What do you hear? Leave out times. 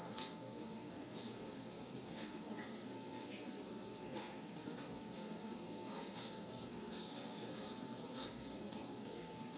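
A steady high-pitched whine, unbroken throughout, over low background noise.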